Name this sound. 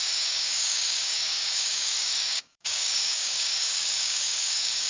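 aerosol spray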